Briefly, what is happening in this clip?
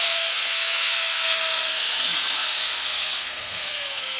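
Electric motor of a radio-controlled model Saab Viggen jet at full power.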